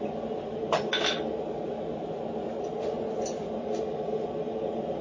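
Steel blacksmithing tools clinking on a steel bolster block: two sharp, ringing clinks about a second in, then a few lighter clinks as tongs take hold of the hot workpiece, over a steady hum.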